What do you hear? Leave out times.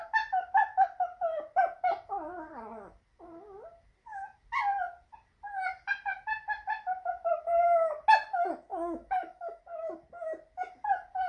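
German Spitz dog giving a monkey-like howl.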